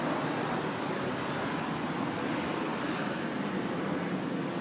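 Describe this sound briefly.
Steady background noise of road traffic.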